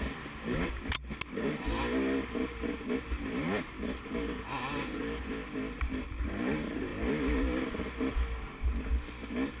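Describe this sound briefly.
Dirt bike engine being ridden hard, its revs rising and falling continually as the throttle is worked on and off, with clatter from the bike over rough ground.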